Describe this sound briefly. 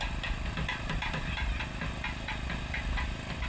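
A steady mechanical hum with a low rumble, and a dense scatter of short clicks and knocks over it.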